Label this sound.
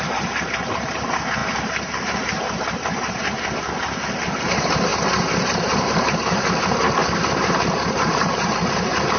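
boat engine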